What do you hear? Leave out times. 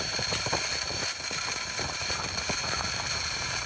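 Outboard motors of a sportfishing boat running steadily under way, with a steady high whine over water rushing and splashing in the wake.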